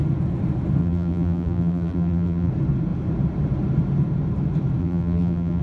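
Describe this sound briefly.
Steady cabin noise of a Boeing 777-300 in flight, heard beside its Rolls-Royce Trent turbofan: an even, loud low hum of engine and airflow noise with a faint steady high tone over it.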